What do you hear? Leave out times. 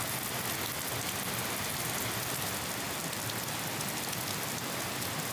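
Steady rain falling.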